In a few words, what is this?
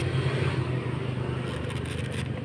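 marker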